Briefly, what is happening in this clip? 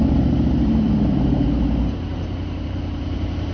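Mercedes-AMG SL 63's 4.0-litre twin-turbo V8 just after starting.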